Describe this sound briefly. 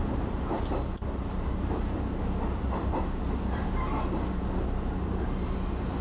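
Steady rumble of a diesel railcar running along the track, heard from inside the carriage, with a few rail clicks.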